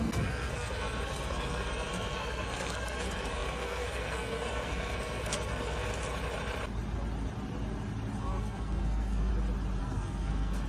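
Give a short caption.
Vehicle engines and road traffic running steadily, with voices in the background.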